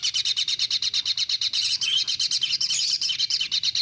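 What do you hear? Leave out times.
Nestling bird calling without pause.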